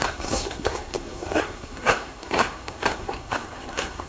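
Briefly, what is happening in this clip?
People chewing and crunching food close to the microphone.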